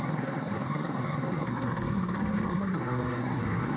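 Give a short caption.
Deutz F2L511 two-cylinder air-cooled diesel engine running steadily.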